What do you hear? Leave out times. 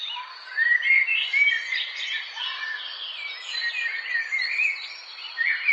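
A morning chorus of many songbirds singing and chirping at once, their short chirps, trills and warbles overlapping without a break.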